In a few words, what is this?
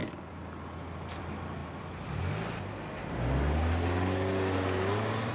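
car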